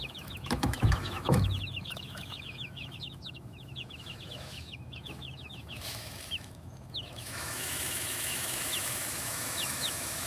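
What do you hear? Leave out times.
Chickens clucking and calling in short repeated bursts.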